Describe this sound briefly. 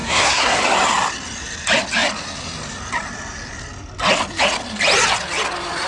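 Arrma Kraton EXB brushless RC truck driving on concrete in short bursts of throttle, its motor whine gliding up and down between loud spurts of tyre and drivetrain noise.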